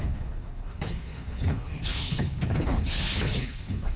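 Heritage electric tram heard from inside its driver's cab: a steady low rumble with a couple of sharp knocks, and two short bursts of hiss about two and three seconds in.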